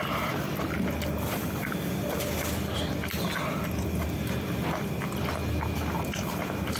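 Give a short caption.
Soft eating sounds: chewing and biting with scattered small clicks as fingers pick food from a plate.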